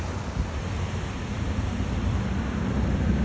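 Wind buffeting a phone microphone on a moving bicycle: a steady low rumble with a hiss over it, growing louder near the end.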